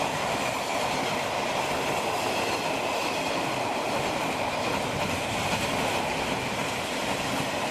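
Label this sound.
freight train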